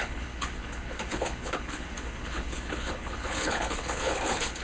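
Small cardboard box and microphone being handled: faint scattered clicks and rustles of packaging, a little busier near the end, over a steady low hum.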